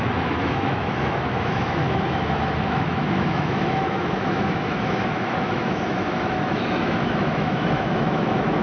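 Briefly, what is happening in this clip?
Jet engines of an Airbus A380-861, four Engine Alliance GP7200 turbofans, running during the landing rollout: a steady roar with a faint held hum that drifts slightly lower.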